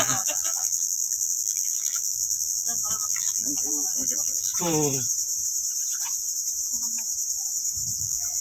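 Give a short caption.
Steady, high-pitched chorus of insects in the mangroves, running unbroken.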